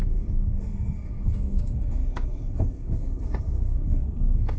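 Off-road truck driving slowly along a rough dirt forest trail: steady low engine and tyre rumble, with a handful of sharp clicks and knocks scattered through it.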